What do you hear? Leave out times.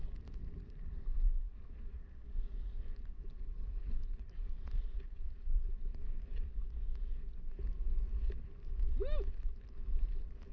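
Wind buffeting the camera microphone during a downhill ski run, over the hiss and scrape of skis carving groomed snow, with a few small clicks.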